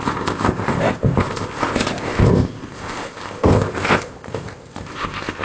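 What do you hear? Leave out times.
Cardboard and plastic toy packaging being handled: crinkling, tearing, and small clicks and knocks as plastic toy pieces are worked loose from a cardboard backing. It is busiest for the first two-thirds.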